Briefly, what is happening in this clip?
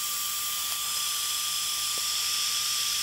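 Black & Decker heat gun switched on with a click.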